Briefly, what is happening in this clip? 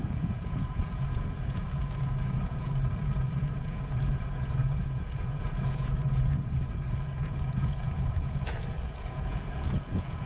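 Wind buffeting the microphone of a camera on a moving bicycle, a loud fluctuating rumble, with a steady hum under it.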